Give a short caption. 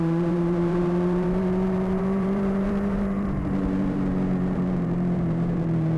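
Suzuki GSX-R1000 inline-four sportbike engine running under way at cruising speed. Its note climbs slowly and drops in steps at several gear changes.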